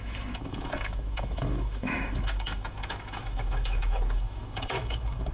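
Light, scattered clicks and taps of hands handling the record player's metal chassis and mechanism, with one sharper click about four and a half seconds in.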